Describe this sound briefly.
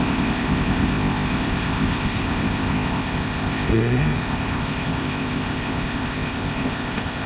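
A 2.5-ton Goodman air conditioner condensing unit running steadily in cooling: a constant hum with several steady low tones under an even rush of air from its fan.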